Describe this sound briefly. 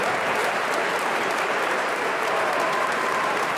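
Large audience applauding steadily, with a few voices calling out over the clapping.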